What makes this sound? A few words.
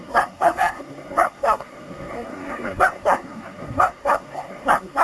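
dog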